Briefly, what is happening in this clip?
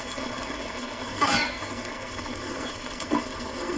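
Curry simmering faintly in a covered kadai, a soft bubbling close to silence.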